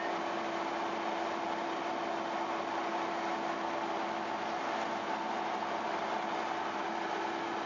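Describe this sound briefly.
Steady machinery drone aboard a purse-seine fishing vessel, its engine and net-hauling gear running without a break, with a constant hum at one pitch above an even noise.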